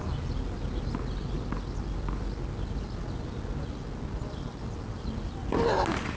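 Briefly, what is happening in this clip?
Tennis ball struck with a racquet.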